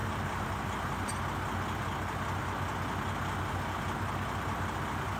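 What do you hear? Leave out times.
A vehicle engine idling steadily with a low hum, unchanged throughout.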